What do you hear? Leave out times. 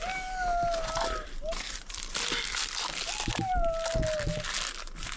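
Crinkling, crunching rustle of something being handled, with a couple of sharp knocks and two short falling calls.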